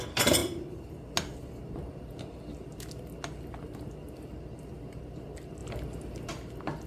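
Wooden spoon stirring a stainless steel pot of pozole, pork and hominy in red chili broth: a soft, wet squishing with faint scattered taps. Two sharper knocks about half a second apart come right at the start.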